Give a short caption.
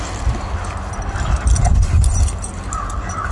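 Two small dogs play-wrestling on grass, heard faintly under an uneven low rumble, with scattered light jingling clicks.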